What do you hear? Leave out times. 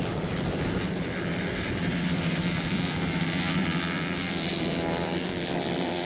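Two 150 cc Kayak-class racing karts running hard on a dirt track, their engine notes rising and falling as they accelerate and ease off through the corners.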